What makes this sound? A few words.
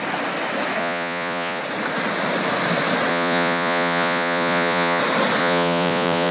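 rushing water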